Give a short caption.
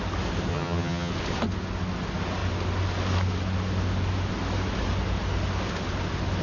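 A large outboard motor running steadily at cruising speed with a constant low hum, over the rush of the boat's churning wake and wind.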